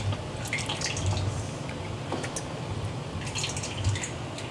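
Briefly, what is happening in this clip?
Scattered small clicks and ticks.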